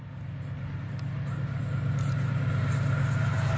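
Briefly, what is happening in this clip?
Pakistan Railways AGE30 diesel locomotive approaching at speed at the head of an express train.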